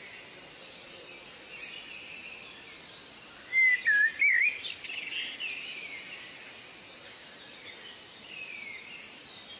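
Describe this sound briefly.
Songbirds singing in a forest ambience.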